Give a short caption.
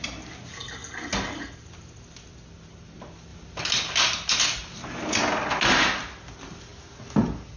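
Kitchen drawer pulled open with utensils clattering inside as a spoon is taken out.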